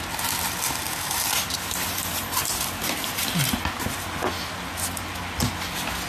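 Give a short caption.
Paper and cardboard being handled: scattered light clicks and rustles.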